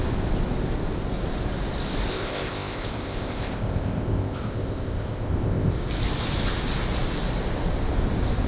北海坑道, Nangan Township - in the Readiness tunnel
walking in the Readiness tunnel, Sound of the waves, For tourists and build a small pier
福建省 (Fujian), Mainland - Taiwan Border, October 2014